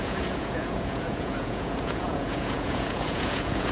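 Storm wind buffeting the microphone in a steady rushing noise, with a few sharp taps near the end.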